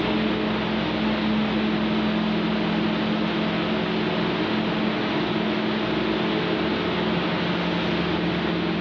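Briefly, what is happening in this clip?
Corrugated cardboard production line machinery running in a factory hall: a loud, steady hum of several held tones over a broad rushing noise.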